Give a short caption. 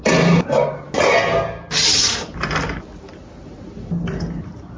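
Metal kitchen utensils clinking and scraping against a metal pan as cooked rice and chicken are handled and scooped, in a series of short separate bursts with quieter gaps between.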